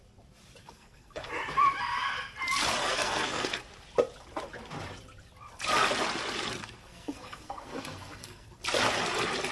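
A rooster crows once about one and a half seconds in. Water then sloshes in three bursts of about a second each, spaced about three seconds apart.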